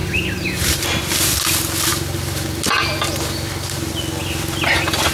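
Suzuki Jimny JA11's engine idling steadily after a louder run drops away at the very start, with a few sharp clicks and knocks over it, the loudest about two and a half seconds in.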